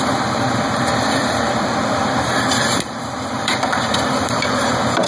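A steady fan-like hum that drops away a little past halfway. Then several sharp clicks and knocks as a yardstick is brought against the concrete basement wall, the loudest near the end.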